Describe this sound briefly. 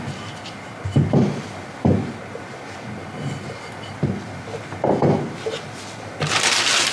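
Dough being rolled out with a wooden rolling pin on a silicone mat, with several sharp knocks of the pin.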